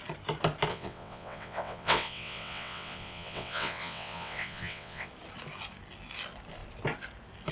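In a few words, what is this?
frying pan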